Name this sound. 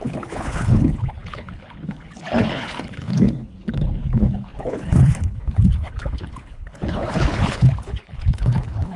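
kayak paddle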